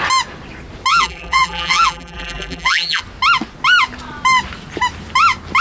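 Puppy yelping and whining in play-fighting with its litter mates: about a dozen short, high-pitched yips in quick succession, each rising and falling in pitch, with one longer, higher swooping cry about halfway through.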